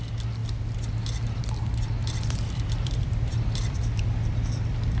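Light metallic jingling and clinking of a pocket watch's chain, in scattered short clinks, over a low steady hum.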